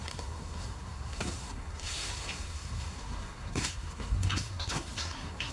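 Dry leaves, twigs and brush crunching and snapping as debris is pulled and brushed off a machine, with irregular sharp cracks and the loudest burst about halfway through.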